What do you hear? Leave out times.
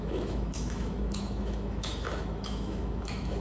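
Dry, crunchy sev and fried puri crackling as they are eaten and handled.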